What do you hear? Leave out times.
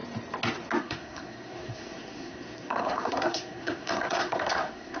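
A cat stirring on a shelf: irregular light clicks and taps.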